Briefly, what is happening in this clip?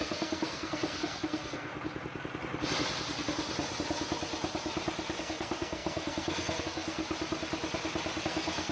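Single-cylinder diesel engine running steadily under load, driving a circular saw blade that cuts through coconut-palm timber with a continuous harsh hiss.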